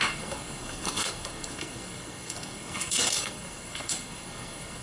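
A few light clicks and taps of wires and small tools being handled at a workbench, with a quick cluster of clicks about three seconds in being the loudest.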